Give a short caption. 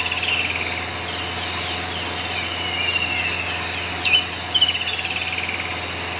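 Bush ambience.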